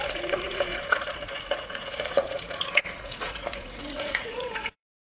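Raw chicken pieces frying in oil just after going into the pot, a steady sizzle with scattered small crackles. The sound cuts off abruptly near the end.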